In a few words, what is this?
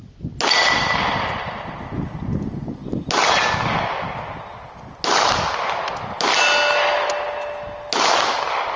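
pistol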